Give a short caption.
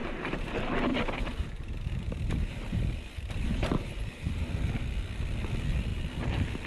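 Mountain bike rolling over a rough trail: a steady rumble of tyres on the ground, broken by sharp knocks and rattles from the bike.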